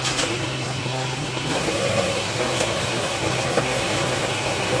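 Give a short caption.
Steady hum of a small engine running.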